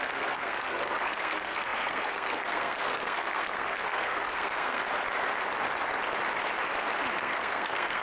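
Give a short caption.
Audience applauding steadily.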